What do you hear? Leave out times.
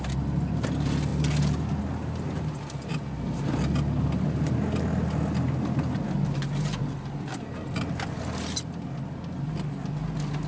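Vehicle engine running inside the cab as it drives a rough, snowy track, its low note rising and falling with the throttle. Loose rattles and knocks from the body and interior as it jolts over bumps.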